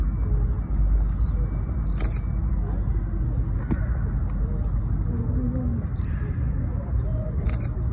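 Steady low background rumble with a few sharp clicks: a quick double click about one and a half seconds in, a single click about three and a half seconds in, and another double click near the end. Faint short calls or voices sound in the distance.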